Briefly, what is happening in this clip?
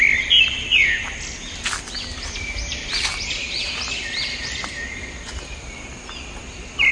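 Forest birds singing.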